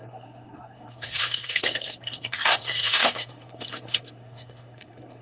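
A foil trading-card pack being torn open and crinkled: a crackling, rustling noise for about two seconds, followed by a few light ticks.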